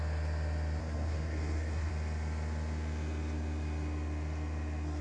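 PowerBoss Armadillo ride-on industrial sweeper running steadily, its engine giving a constant low hum under a broad whirring noise.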